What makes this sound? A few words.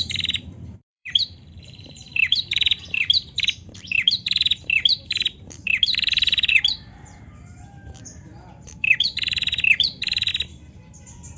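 tailorbird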